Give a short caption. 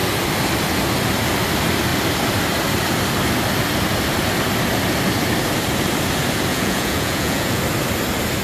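Moss Force waterfall in spate: a steady rush of falling water.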